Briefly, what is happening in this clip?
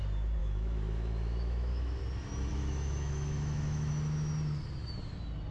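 Cummins ISX diesel of a 2008 Kenworth W900L, heard from inside the cab, pulling the truck away and working up through the gears.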